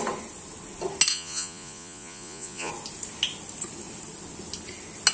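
Chicken cheese mashed potato snacks frying in shallow oil in a pan, a faint steady sizzle, with a few sharp clinks of a metal utensil against the pan as they are turned and lifted out.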